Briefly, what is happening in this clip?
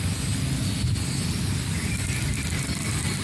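Steady outdoor background: a low rumble with a high hiss and a faint steady high-pitched tone.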